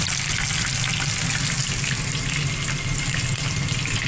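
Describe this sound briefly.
Panko-breaded mullet pieces deep-frying in hot oil: a steady sizzle thick with small crackles and pops.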